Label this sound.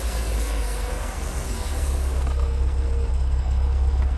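road traffic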